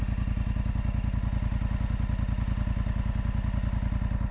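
Polaris Sportsman 850 ATV's parallel-twin engine running steadily with an even low beat of firing pulses.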